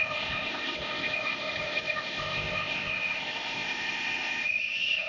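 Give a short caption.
CNC router spindle whining steadily while its small bit carves a 3D relief into wood.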